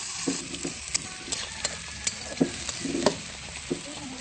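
Chopped onions sizzling as they fry in hot mustard oil in an aluminium kadai, browning toward reddish-brown, with a metal spatula scraping and knocking against the pan about six times as they are stirred.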